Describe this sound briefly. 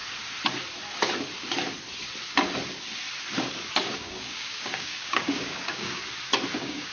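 Bamboo shoot slices stir-frying in an aluminium wok: a steady sizzle under a metal spatula scraping and clacking against the pan.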